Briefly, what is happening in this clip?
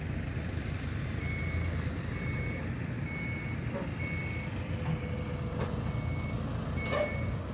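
Heavy construction machinery running.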